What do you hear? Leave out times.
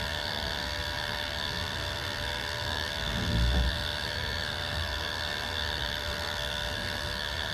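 Steady electric hum with several high steady tones from a Testo 320 combustion analyzer's sampling pump, running while it draws flue gas for a live measurement.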